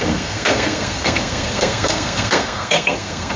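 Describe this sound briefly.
Sharp metal clinks and taps from hand tools and air-line fittings being handled on a semi truck's diamond-plate deck: about eight at uneven intervals.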